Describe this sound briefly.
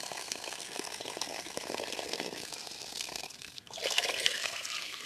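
Kitchen knife chopping onion on a plastic cutting board, sharp taps at an uneven pace.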